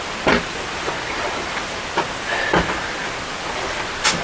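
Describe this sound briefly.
Adjustment dials on a Dritz Twin-Fit dress form clicking as they are turned to expand the form: a series of sharp, irregularly spaced clicks.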